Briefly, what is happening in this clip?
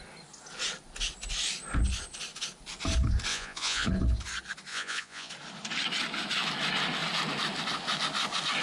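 Thin wood oil being scrubbed into sanded log walls.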